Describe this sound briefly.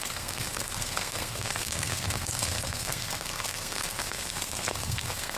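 Fire crackling.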